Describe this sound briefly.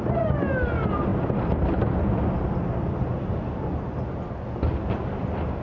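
Distant aerial fireworks shells bursting, heard as a continuous deep rumble of overlapping booms.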